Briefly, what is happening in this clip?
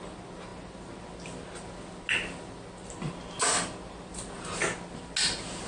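Eating sounds from a hand-eaten meal of ogbono soup and semolina: a few sharp, brief clicks and mouth smacks.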